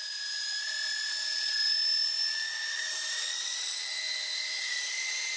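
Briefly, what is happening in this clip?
A cordless drill spinning an octagonal wooden rod through a dowel-cutting jig fitted with a plane blade, the blade shaving the rod round.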